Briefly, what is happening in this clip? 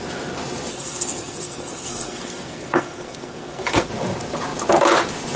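A silicone whisk stirring gravy in a cast-iron skillet: soft stirring with four sharp taps of the whisk against the pan, the loudest late on.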